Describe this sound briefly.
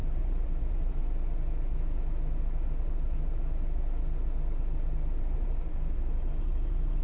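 Scania L94UB bus heard from inside the saloon while driving: a steady, loud low engine and road rumble.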